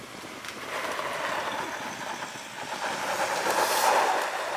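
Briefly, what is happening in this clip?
A vehicle running over rough ground.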